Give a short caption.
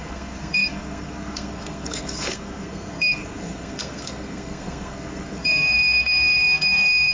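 Arduino RFID door system's piezo buzzer.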